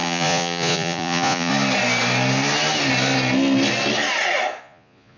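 DeWalt 9-inch FlexVolt cordless cut-off saw with a metal-cutting disc grinding through a shoe's steel toe cap. The motor pitch sags under load about one and a half seconds in and picks back up. The saw is then released and winds down about four and a half seconds in.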